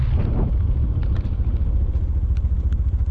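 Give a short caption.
Road traffic.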